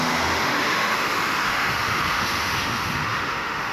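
Street traffic: a steady hiss of passing vehicles that swells about a second in and eases toward the end.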